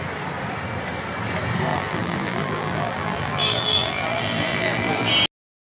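Busy open-air market ambience: indistinct background voices over a steady hum of road traffic. The sound cuts out completely for about half a second a little before five and a half seconds in.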